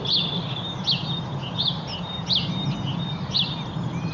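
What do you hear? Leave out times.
Birds chirping.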